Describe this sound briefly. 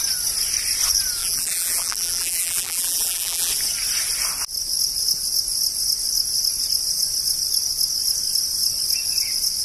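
Steady high, shrill insect chorus with a fine pulsing texture. A few faint chirps and two sharp clicks come early.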